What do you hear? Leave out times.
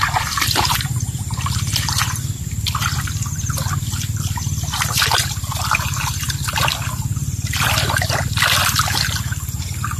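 Water splashing and sloshing in short irregular bouts, with trickling in between, as water is disturbed by hand during fishing.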